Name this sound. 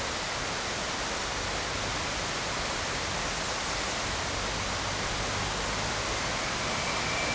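background noise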